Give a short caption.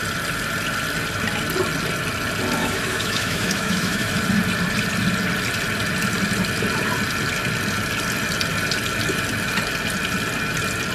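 Water running steadily from a kitchen tap into a metal pot of ramen noodles.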